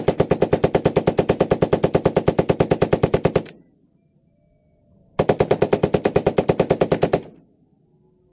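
AK-47 rifle (7.62×39 mm) firing on full auto at about ten shots a second. A long burst runs until about three and a half seconds in, and after a pause of under two seconds a second burst lasts about two seconds.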